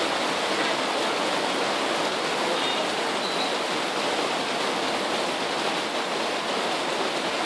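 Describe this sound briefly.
Heavy rain pouring steadily onto a wet, puddled street, a dense, even hiss.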